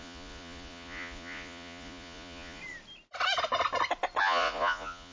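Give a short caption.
Domestic turkey gobbling.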